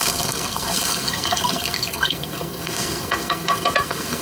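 Herbicide solution being poured from a container into a garden sprayer tank, trickling and dripping. A quick run of about five sharp clicks comes a little past halfway, and one more near the end.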